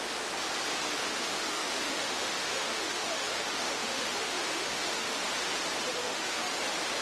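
Dunn's River Falls, water cascading over its rock terraces: a steady, unbroken rushing hiss.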